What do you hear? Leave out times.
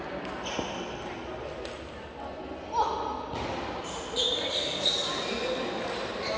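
Echoing sports-hall ambience between table tennis points.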